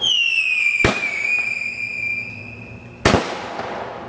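A firework whistle screeching for about three seconds, dropping slightly in pitch and then holding steady. A sharp bang cuts in about a second in, and a louder bang comes as the whistle stops.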